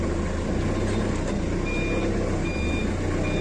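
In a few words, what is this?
forklift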